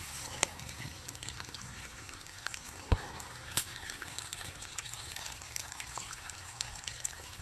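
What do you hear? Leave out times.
Thin trickle of water running off a wet rock face into a collapsible plastic water bag as it fills, with scattered small drips and splashes.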